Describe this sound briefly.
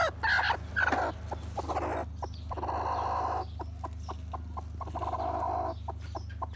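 Broody hen clucking on her nest.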